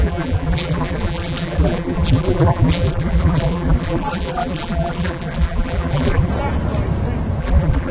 Refugees picked-up by the Dungeness Lifeboat come ashore, WXGH+QR Romney Marsh, UK - Refugees picked-up by the Dungeness Lifeboat come ashore
Increasing numbers of refugees are being trafficked across the Chanel from France during 2021. Their boats are often inadequate and dangerous and they are picked-up at sea by UK lifeboats. This is recording of the end of one such rescue. At around 1min40 the life boat engine is heard speeding towards the shore to rocket out of the water onto the shingle bank with an intense hiss of stones. It is brief and spectacular. From there it is hauled up by machines. The refugees, including several children, are met by police and immigration officials and walk up the beach to the lifeboat station. A pregnant woman is carried on a stretcher.